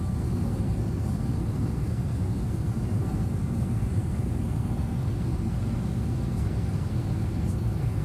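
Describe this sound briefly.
Cabin noise of a Boeing 777-300ER climbing after takeoff: its GE90 jet engines running with a deep, even rumble and a faint steady high tone over it.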